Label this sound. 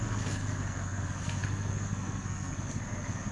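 car engine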